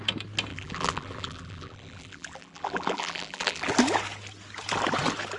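A hooked rainbow trout splashing and thrashing at the water's surface beside a float tube, in irregular bursts of splashing over a steady low hum.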